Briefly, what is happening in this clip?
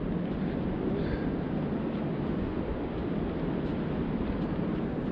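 Steady wind rushing over the microphone on an open beach, a constant even roar with no breaks.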